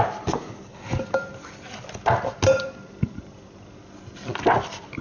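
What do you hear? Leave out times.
Pages of a large hardcover comic book being turned and handled: paper rustling with several sharp taps and knocks.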